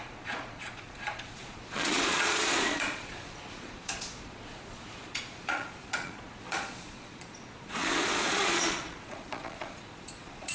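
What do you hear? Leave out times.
Tools bolting a footpeg and landing-gear bracket to a motorcycle frame.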